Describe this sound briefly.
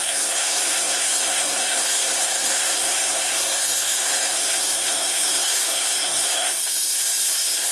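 Small bench belt sander running steadily, a steel knife blade held against the belt to grind its bevels.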